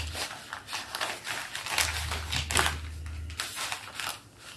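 Rustling and crinkling of a small bag and packaging being handled, in a run of short, irregular crackles.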